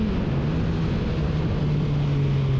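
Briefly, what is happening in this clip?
Sport motorcycle engine heard from the rider's seat under heavy wind noise.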